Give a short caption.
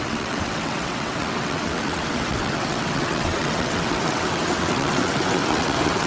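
Flowing river water: a steady rushing that grows slightly louder as the bank gets nearer.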